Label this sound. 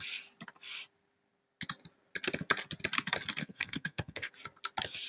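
keyboard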